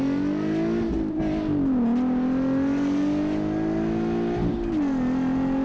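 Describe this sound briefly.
Nissan 370Z's V6 through a Tomei titanium cat-back exhaust, heard from inside the cabin as the car accelerates hard.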